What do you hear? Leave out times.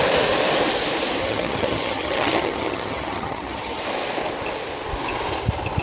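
Longboard wheels rolling on asphalt.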